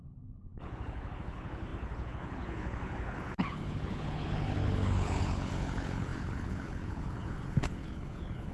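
A motor vehicle's engine passes by, swelling to a peak midway and then fading. Two sharp clicks come through, one before the peak and one near the end.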